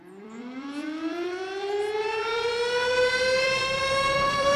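A siren winding up: one rich tone whose pitch climbs quickly at first and then levels off, growing steadily louder.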